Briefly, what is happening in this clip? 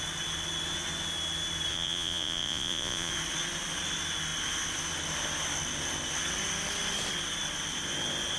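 Y6 hexacopter's electric motors and propellers whining steadily in flight, the pitch wavering a little with throttle.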